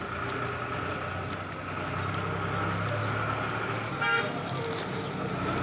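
A single short vehicle horn toot about four seconds in, the loudest sound, over a steady low hum of a running engine.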